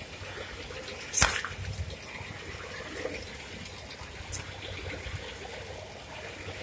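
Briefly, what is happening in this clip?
Balloons being blown up by mouth: breathy air noise throughout.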